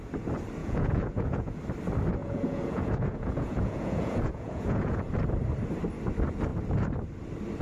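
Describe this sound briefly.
Passenger train running along the track, heard from inside a carriage: a steady rumble of wheels on rail, with wind buffeting the microphone.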